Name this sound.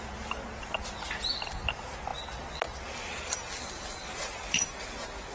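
bird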